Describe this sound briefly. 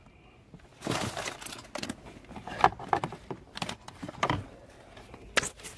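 Scattered rustles and sharp clicks from wiring and plastic trim being handled under a car's dashboard.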